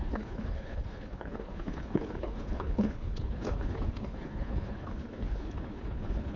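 Mountain bike rolling along a rough dirt track: a steady rumble of wind on the microphone and tyres on the ground, with frequent small knocks and rattles from the bike jolting over bumps.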